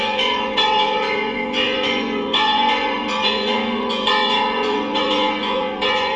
Soundscapes > Urban
Recorded in Kotor old town by phone, recording features the resonant chimes of Kotor’s historic church bells.